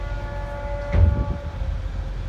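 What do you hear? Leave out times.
Diesel locomotive air horn sounding from an approaching Florida East Coast Railway freight train.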